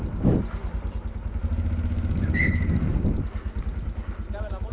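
Italika V200 motorcycle engine running at low revs with a steady low pulse as the bike rolls slowly, with people's voices in the background and a brief high chirp about halfway through.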